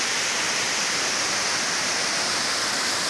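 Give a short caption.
Waterfall and the stream below it rushing steadily: a dense, even hiss of falling and churning water.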